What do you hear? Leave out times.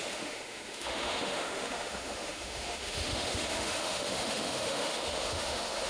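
Ocean waves breaking and washing up on a beach.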